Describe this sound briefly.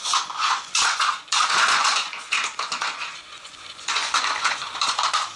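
Hard plastic pieces of a dog treat puzzle clattering and knocking in quick irregular runs as a dog noses and paws at the lids and lift-out cones, mixed with crunching.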